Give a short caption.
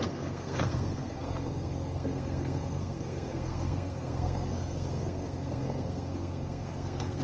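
JCB backhoe loader's diesel engine running steadily as its bucket pushes down a brick-and-concrete structure, with scattered knocks and crumbling of breaking masonry.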